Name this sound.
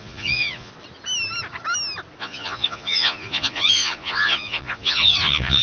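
gull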